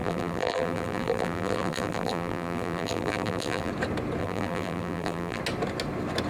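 Scattered light clicks and knocks of plastic and metal as a DVI cable plug is pushed into the back of a computer monitor and the monitor is handled, the loudest knock under half a second in.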